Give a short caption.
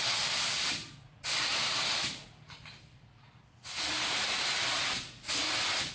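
Primer spray gun with a 1.8 mm tip, fed by an air hose, hissing in repeated bursts as the trigger is pulled.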